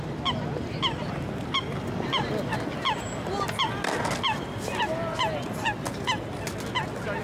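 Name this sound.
honking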